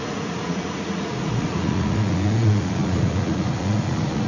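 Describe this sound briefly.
MultiCam CNC router running with its dust-extraction vacuum on: a steady rushing hum with a constant mid-pitched tone.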